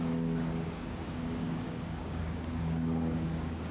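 A low engine-like hum with steady pitched tones that swell and fade about three times, over a constant rushing noise.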